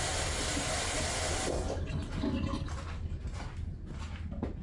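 Water running steadily from a kitchen tap, shut off abruptly about two seconds in. A few faint clicks follow as a fork comes to the baking pan.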